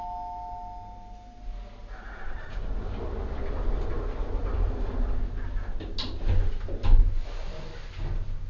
wolfsburg, hotel, elevator
A german speaking elevator in a hotel
Part 1 - arrival and drive upwards
soundmap d - social ambiences and topographic field recordings
Wolfsburg, Germany